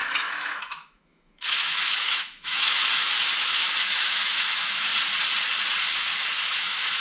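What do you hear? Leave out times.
Motorized Lego crane running in repeated spurts: small electric motors whirring through plastic gears as the hoist winds the hook up and lowers it again, with short stops between runs.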